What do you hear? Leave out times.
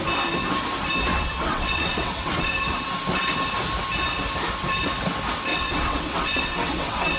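Norfolk & Western 4-8-0 steam locomotive No. 475 running, heard from its front end: a steady rumble and hiss.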